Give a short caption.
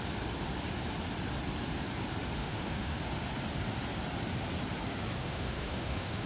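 Steady rushing of Shiraito Falls, many thin cascades pouring down a wide curved cliff face, heard as an even roar that slowly grows a little louder.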